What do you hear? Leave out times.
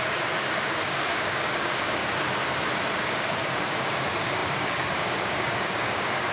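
Kadıoğlu walnut huller running: a steady rushing noise from its spinning brush-lined drum and water sprays as walnuts tumble inside.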